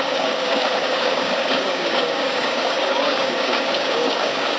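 Dry-mix cement mortar spraying machine running: a steady hum under a dense hiss of air and material, with scattered small ticks.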